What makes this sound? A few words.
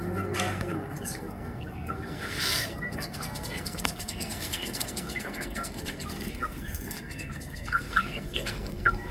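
chicken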